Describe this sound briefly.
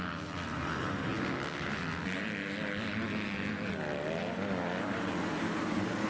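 MX2 motocross bike engines racing, revving up and down again and again as the riders work the throttle around the dirt track.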